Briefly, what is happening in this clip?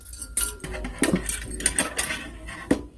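Light metallic clicks and taps from handling the parts of an Optimus 199 kerosene stove: the brass fuel tank and burner being set into the steel case, with the wire pot support and the key on its chain knocking against it.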